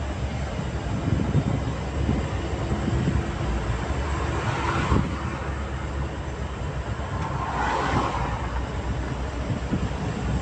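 Inside a truck cab cruising on a highway: the engine drones steadily under tyre and road noise, with two swells of rushing noise about five and eight seconds in.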